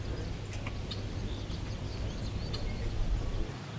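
Outdoor ambience: a steady low rumble of breeze on the microphone, with a few faint bird chirps now and then.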